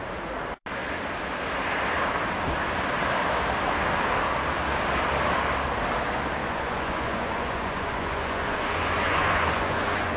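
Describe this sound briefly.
Distant freight train approaching: a steady, noisy rumble that swells and eases a few times.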